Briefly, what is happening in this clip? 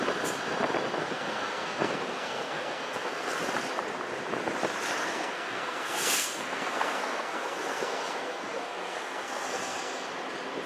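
Streetcar rolling along its street track, heard from aboard: a steady rumble of steel wheels on rail.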